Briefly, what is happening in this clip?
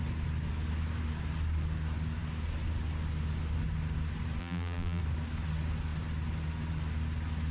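Boat engine running at a steady speed, a low even drone.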